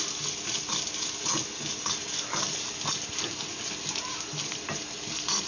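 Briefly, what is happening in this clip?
Grated coconut, white sesame seeds and mustard seeds sizzling in hot oil in a kadai while being stirred and sautéed, a steady frying hiss with frequent short clicks and scrapes.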